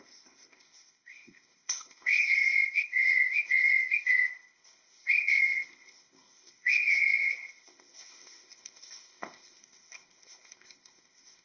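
A person whistling: a quick run of five short notes, then two single, longer ones, each a sharp upward slide that levels off into a steady tone.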